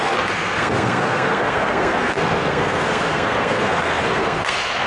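Ice hockey play on a rink: a steady scraping of skates on the ice and sticks clacking, with three sharp cracks of sticks on the puck or the puck against the boards, about a second in, midway and near the end.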